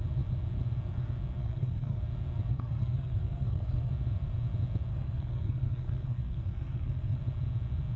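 Steady low rumble of wind buffeting the nest camera's microphone.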